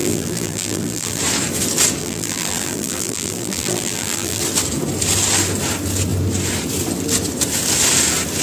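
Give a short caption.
Hands crushing and crumbling dry, dusty molded shapes and raking through loose powder: a dense, continuous crunching with many small sharp cracks.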